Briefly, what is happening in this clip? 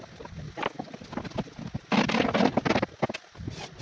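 Knocks, bumps and scrapes of a plywood wardrobe carcass and loose boards being handled and tipped over.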